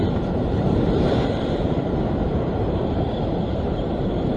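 Ocean surf breaking and washing over a rock ledge: a steady rushing of water, with wind on the microphone.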